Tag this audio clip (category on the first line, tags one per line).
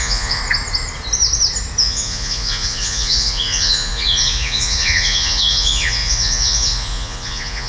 Soundscapes > Nature
phenological-recording
meadow
nature
raspberry-pi
soundscape
field-recording
alice-holt-forest
natural-soundscape